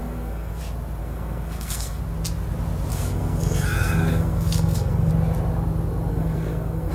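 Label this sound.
breathing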